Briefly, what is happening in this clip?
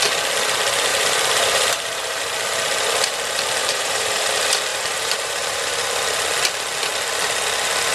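Steady hiss and faint mechanical whirr of a worn archival film soundtrack, with scattered clicks and pops.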